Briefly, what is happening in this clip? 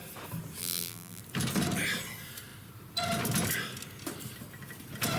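Binding mechanism of a Lanz grain binder turned slowly by hand crank.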